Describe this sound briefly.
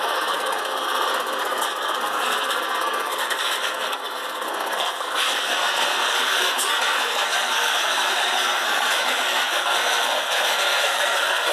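Tractor engine running under load as it pulls a Triton Rockhopper seed drill through wet ground, with a steady rattle from the drill's steel frame and tines.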